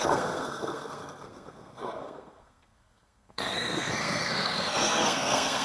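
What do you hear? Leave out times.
Electric 1/8-scale RC monster truck driving hard over a dirt track: the motor whine rises and falls with the throttle over tyre and gravel noise.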